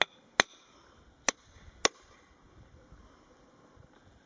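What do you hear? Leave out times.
Hammer striking a steel chisel to cut a notch into a wooden fence post for a stay.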